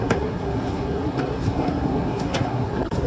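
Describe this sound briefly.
Manual vegetable slicer cutting a cucumber.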